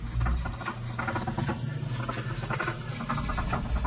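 Marker pen writing numbers on a whiteboard: a quick series of short strokes and taps of the tip on the board.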